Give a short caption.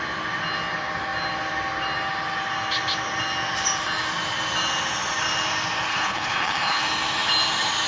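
HO-scale model Amtrak train running in on the layout track: a steady whine and the rumble of wheels on the rails.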